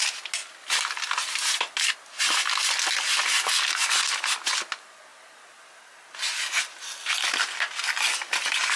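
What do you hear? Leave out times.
Crinkling and rustling of an MRE entrée's cardboard sleeve and the pouch inside it as they are handled and flexed. It comes in a run of crackly bursts.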